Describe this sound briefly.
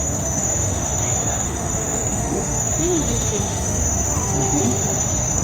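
Insects trilling in a steady, high-pitched chorus.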